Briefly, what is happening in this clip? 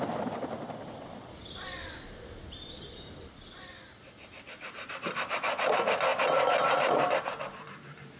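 Fresh coconut flesh being grated on a metal box grater into a stainless steel bowl: rapid, even scraping strokes.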